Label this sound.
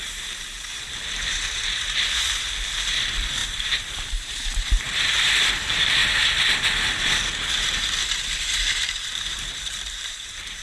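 skis on snow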